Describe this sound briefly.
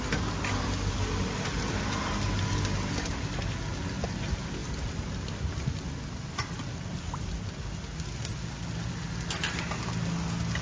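Food sizzling as it fries on a hot pan, with sharp clicks and scrapes of a metal spatula stirring it.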